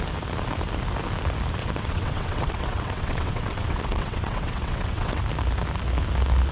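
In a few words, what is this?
rain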